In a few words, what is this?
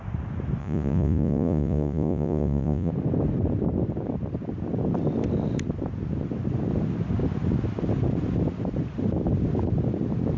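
wind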